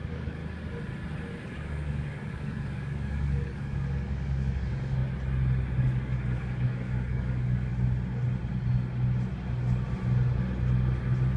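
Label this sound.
diesel train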